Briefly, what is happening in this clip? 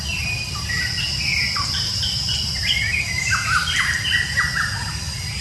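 A bird singing a quick run of short notes that step up and down in pitch, over a steady high insect drone and a low rumble of background noise.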